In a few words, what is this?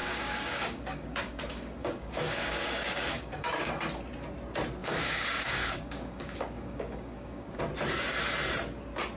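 cordless drill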